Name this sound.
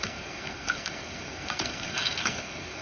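pick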